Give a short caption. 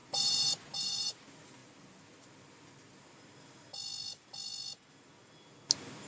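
WhatsApp outgoing-call ringing tone.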